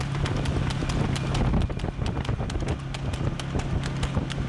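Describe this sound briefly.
Horse's hooves clip-clopping on asphalt at a fast trot as it pulls a two-wheeled cart: a rapid, even beat of hoof strikes, with a steady low hum underneath.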